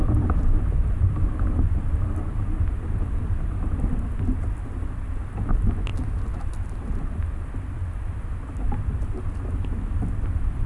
very strong wind. contact microphones placed amongs the trunks of the bush. at the same time I am recording atmospheric VLF emissions